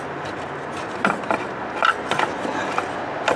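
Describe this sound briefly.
Light knocks and scrapes from a hand and a test light probe being worked in among engine-bay parts.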